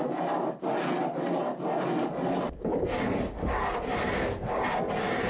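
Hand scraping on the wooden cabin side: a run of short rasping strokes, about two a second, as old body filler and wallpaper residue are scraped off the wood.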